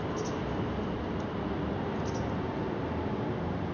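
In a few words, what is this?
background noise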